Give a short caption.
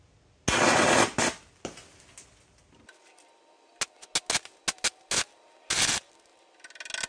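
Stick-welding arc from a welding rod held in a jumper-cable clamp, fed by three car batteries in series at about 38 volts, crackling and popping in short irregular bursts as the arc is struck and catches.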